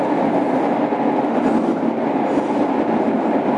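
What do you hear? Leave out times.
Running sound of a JR Kyushu 103 series 1500 subseries electric train, heard from inside the motor car MoHa 103-1503.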